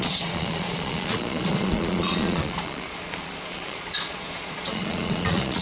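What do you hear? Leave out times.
Beading machine running.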